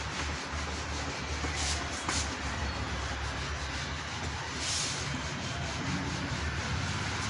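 A whiteboard being wiped with a duster: soft, continuous rubbing with a few louder swipes, over a steady low hum.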